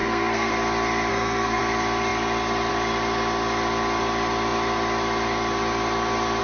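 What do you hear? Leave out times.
Spray-finishing rig spraying top coat.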